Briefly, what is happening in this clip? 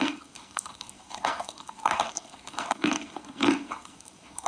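Biting into and chewing white chalk coated in brown paste: sharp crunches and chewing at an irregular pace, some in quick clusters, with short quiet gaps between bites.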